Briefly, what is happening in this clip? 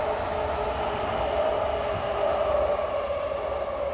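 Kawasaki–CRRC Qingdao Sifang CT251 metro train heard from inside the car while running between stations: a steady deep rumble with a continuous drone.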